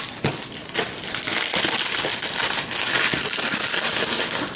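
Cellophane shrink-wrap on a DVD box set crinkling and crackling as it is picked at and peeled off by hand, a stubborn wrap that is hard to get off. Quieter at first, louder from about one and a half seconds in.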